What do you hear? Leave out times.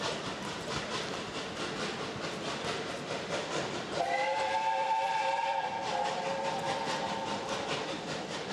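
Passenger coaches rolling past on the track, wheels clicking over the rail joints, the rumble fading as the train draws away.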